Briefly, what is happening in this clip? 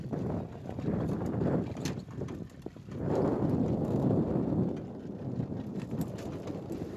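Wind buffeting the microphone on a moving boat, over the rush of water and the boat's engine.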